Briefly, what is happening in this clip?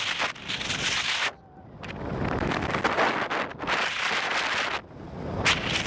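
Wind buffeting the microphone in paragliding flight: loud rushing gusts that come and go.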